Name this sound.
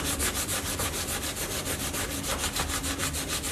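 cloth wiping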